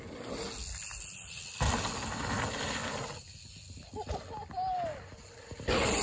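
Wind rumbling and buffeting on the microphone, with a sudden loud gust about one and a half seconds in and a stronger one near the end. A few short rising-and-falling calls sound about three and a half to four and a half seconds in.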